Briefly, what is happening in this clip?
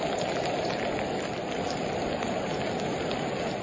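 Creamy sauce with diced potatoes sizzling and bubbling in a cast iron skillet.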